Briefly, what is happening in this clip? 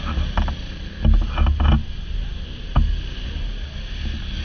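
ATV riding a rough, muddy dirt trail: a muffled engine rumble under wind rush, with knocks and low thumps as the machine jolts over bumps.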